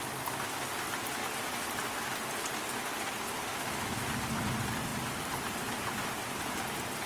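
Steady rain shower falling, an even hiss dotted with faint drop ticks, with a slight low swell about halfway through.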